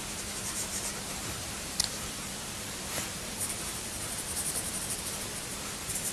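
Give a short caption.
Coloured pencil scratching faintly across drawing paper in short strokes that come and go, over a low steady hum.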